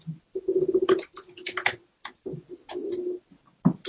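Computer keyboard typing: quiet, irregular keystroke clicks with a quick run of keys about one to two seconds in, as a search query is typed. A faint low humming tone comes and goes underneath.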